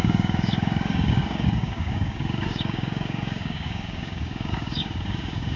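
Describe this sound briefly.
Motorcycle engine running as the bike pulls away.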